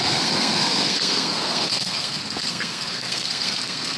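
Steady outdoor hiss with scattered faint ticks and crackles, a little louder in the first two seconds.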